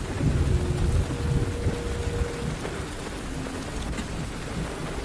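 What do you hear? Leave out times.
Heavy rain falling on a car's roof and windows, heard from inside the car.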